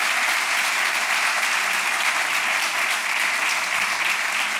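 Audience applauding steadily: dense, sustained clapping from a seated crowd.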